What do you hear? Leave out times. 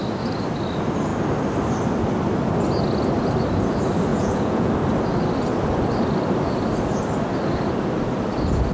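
Outdoor ambience.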